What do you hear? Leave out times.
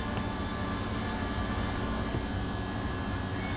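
A steady, loud mechanical drone with a constant low hum, typical of running kitchen equipment such as an extractor fan or burner.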